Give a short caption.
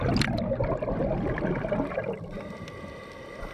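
Underwater sound of scuba divers breathing through regulators.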